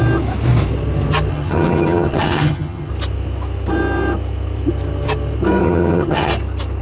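A mini injection molding machine cycling: a motor whines in short runs every couple of seconds as the mold clamp moves, with a few sharp clicks and brief hissing bursts over a steady low hum.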